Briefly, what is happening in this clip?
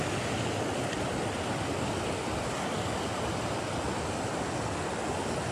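Rocky freshwater stream pouring over boulders in a small whitewater cascade: a steady, unbroken rush of water.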